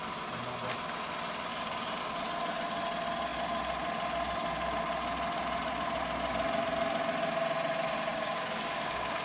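Suzuki Every van's engine running steadily, with a steady whine that swells a little midway and then eases.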